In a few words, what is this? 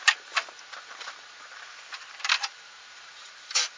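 handling noises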